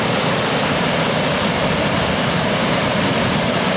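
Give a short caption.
Floodwater of the swollen South Platte River rushing over a submerged water break, a steady, loud noise of churning rapids.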